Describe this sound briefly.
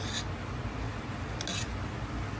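A stainless pot of fish bones and kelp bubbling steadily at a rolling boil, with a few short scrapes and clinks of a metal ladle against the pot as the scum is skimmed off the stock.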